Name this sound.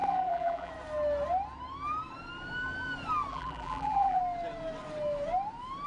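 siren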